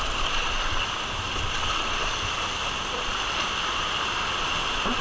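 Rushing whitewater of a river rapid around an inflatable raft, a steady hiss with wind buffeting the microphone in uneven low rumbles.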